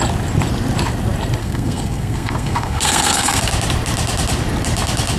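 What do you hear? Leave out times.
Airsoft electric guns firing full-auto, a rapid clicking rattle. Several long bursts come first.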